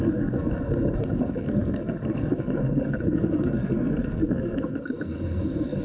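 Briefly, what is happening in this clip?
Muffled underwater rumble and water noise picked up by a camera in a waterproof housing.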